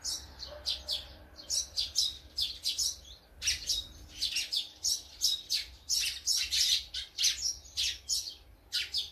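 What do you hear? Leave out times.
Small wild birds chirping: many short, high calls in quick succession, often overlapping.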